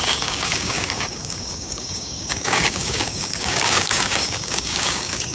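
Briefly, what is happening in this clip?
Dry leaf litter rustling faintly as mushrooms are picked by hand from the forest floor, with scattered small clicks and crackles.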